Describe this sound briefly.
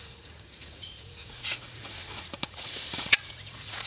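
Horse rolling in tall grass: irregular rustling and crackling of grass under its body.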